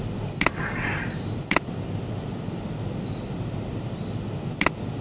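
Three computer mouse clicks: two about a second apart, then a third some three seconds later, over faint background hiss.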